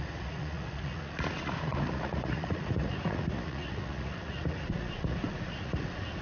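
Fireworks show heard from a distance: aerial shells bursting in a string of sharp bangs, the loudest about a second in, with a quick run of bangs soon after.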